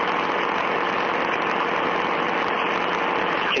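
Steady static hiss of the audio recording, an even noise at constant loudness with no speech in it. A voice starts right at the end.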